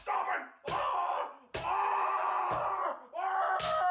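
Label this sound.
person yelling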